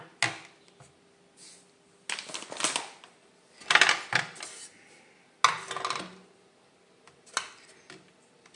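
Dishes and utensils being handled in a kitchen: about five separate bursts of clattering knocks and scrapes, the loudest about four seconds in, over a faint steady hum.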